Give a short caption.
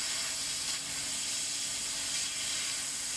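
A CO2 laser engraving machine cutting 3 mm plywood gives off a steady hiss, which fits the air assist blowing through the cutting head, over a low steady hum.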